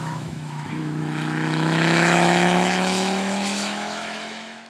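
Fiat Coupé 20V Turbo's five-cylinder turbocharged engine pulling hard under race acceleration as the car drives away. The engine note climbs steadily in pitch, is loudest about halfway through, then fades and cuts off suddenly just before the end.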